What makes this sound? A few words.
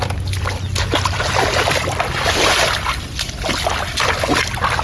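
water splashing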